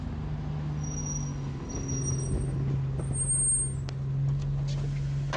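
A double-decker bus pulling up at a stop, its engine running with a steady low hum, with brief high-pitched squeals as it slows. A sharp knock comes near the end.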